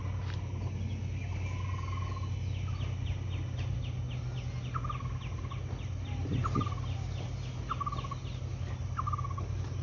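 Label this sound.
bird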